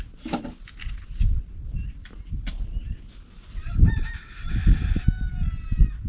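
A rooster crowing once, about three and a half seconds in: one drawn-out crow of about two seconds that falls in pitch at the end.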